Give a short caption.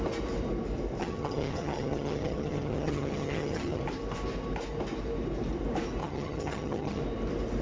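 Freight train of bogie box wagons rolling past close by, the wheels clattering over the rail joints in a continuous clickety-clack over a steady rumble and hum.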